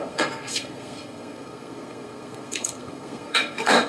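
Dry reindeer moss being pulled apart and handled by hand: a few short, soft rustles, then two louder scrapes just before the end.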